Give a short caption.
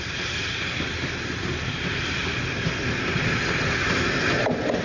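Steam locomotive hauling coaches, growing steadily louder as it approaches.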